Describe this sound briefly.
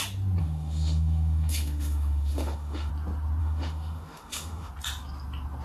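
Close-miked chewing of raw salmon sashimi: soft wet mouth clicks and smacks, scattered and irregular.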